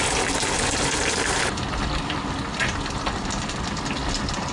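Eggs frying in oil in a frying pan: a steady sizzle with scattered crackling pops. It drops to a quieter sizzle a little under two seconds in.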